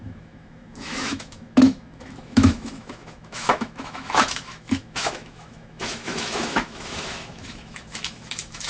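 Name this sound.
foil wrapper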